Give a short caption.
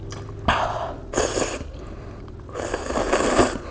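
A person slurping soupy Maggi instant noodles off a spoon in a string of separate noisy slurps, with chewing between them.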